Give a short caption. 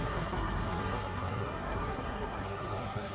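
Passenger coaches of a locomotive-hauled express train rolling slowly past along a platform.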